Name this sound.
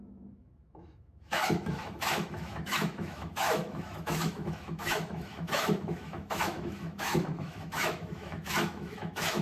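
hand plane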